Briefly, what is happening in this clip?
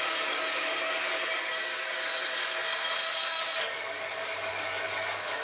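Band saw ripping a strip of wood to width along the fence: a steady cutting sound over the motor's low hum.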